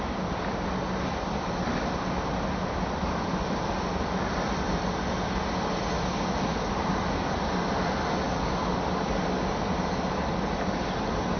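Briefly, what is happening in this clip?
Bulleid Merchant Navy class three-cylinder steam locomotive 35028 Clan Line starting away with its train.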